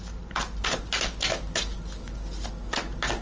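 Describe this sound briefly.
A tarot deck being shuffled in the hands: irregular runs of quick card slaps and flicks, with short pauses between the runs.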